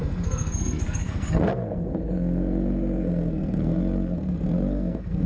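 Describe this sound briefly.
KTM RC 390 single-cylinder motorcycle engine running as the bike moves off and rides at low speed, its note rising and falling with the throttle.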